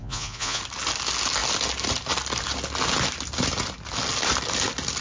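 Clear plastic wrapping around a bundle of diamond-painting drill bags crinkling as hands handle it, with several sharper crackles.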